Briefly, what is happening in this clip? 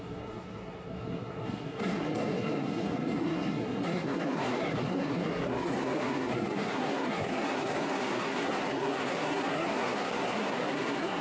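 Subway trains in an underground station.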